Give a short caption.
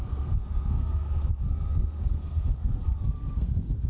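Cabin noise inside a moving vintage Volkswagen split-window bus: a steady low road rumble with frequent body rattles.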